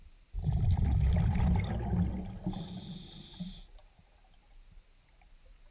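Diver breathing through a scuba regulator, heard underwater through the camera housing. There is a loud burbling rush of exhaled bubbles for about two seconds, then a high hiss lasting about a second that stops suddenly.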